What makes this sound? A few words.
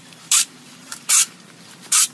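hoe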